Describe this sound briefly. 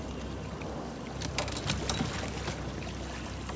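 Small fishing boat at sea: a steady low rumble of the boat's motor.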